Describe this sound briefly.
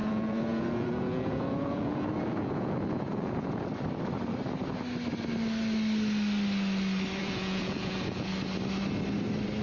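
BMW S1000R's inline-four engine heard from onboard at high revs, its pitch climbing several times as the bike accelerates out of corners, over a steady rush of wind noise.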